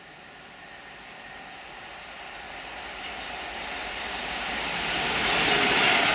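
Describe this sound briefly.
Diesel freight train: a Class 66 locomotive's engine grows steadily louder as it approaches.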